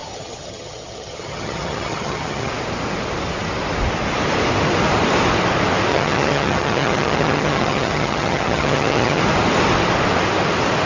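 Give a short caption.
Surf washing onto a sandy beach.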